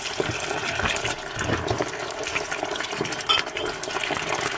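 Tomato sauce sizzling and bubbling in a hot frying pan, a dense steady crackle, with one brief louder knock about three and a half seconds in.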